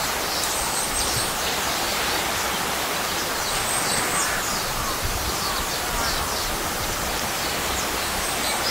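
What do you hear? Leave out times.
Breeze rustling through tall grass as a steady hiss.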